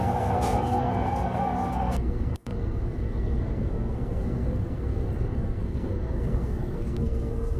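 Cabin noise of a Saphir Odoriko E261-series electric express train under way: a steady low rumble of the wheels and running gear. The sound drops out briefly about two and a half seconds in.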